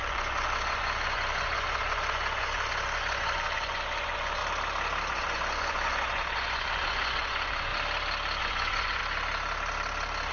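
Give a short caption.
Caterpillar C7 7.2-liter turbo diesel engine idling steadily, heard up close through the open rear engine compartment of a bus.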